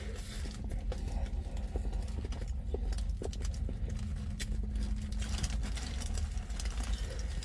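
A person chewing a bite of fried chicken sandwich with the mouth closed: faint, irregular small mouth clicks over a steady low hum inside a car's cabin.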